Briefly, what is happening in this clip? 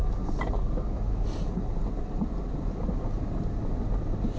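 Jeep Wrangler Unlimited Rubicon's 3.6-litre V6 running steadily at low trail speed while its 35-inch Nitto Ridge Grappler tyres roll over loose gravel and rock, a low rumble broken by a few sharp ticks of stones.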